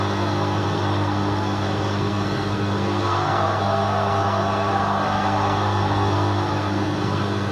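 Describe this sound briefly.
Hoover Dynamic front-loading washing machine starting its final spin.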